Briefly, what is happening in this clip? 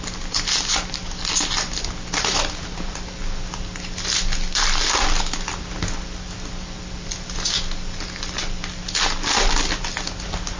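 Wrappers of baseball card packs being torn open and crinkled in a series of short rustles.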